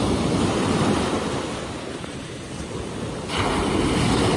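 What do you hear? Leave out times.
Ocean surf.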